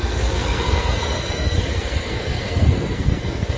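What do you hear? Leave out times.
Passenger train moving through the station: a steady low rumble.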